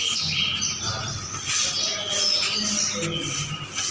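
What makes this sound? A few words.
bird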